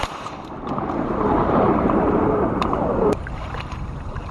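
Two shotgun blasts a split second apart just after the start. They are followed by a couple of seconds of loud rushing noise that cuts off suddenly.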